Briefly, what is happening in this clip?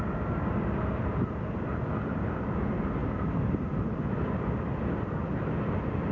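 Double-stack intermodal freight cars rolling past close by, a steady rumble and clatter of wheels over the rails.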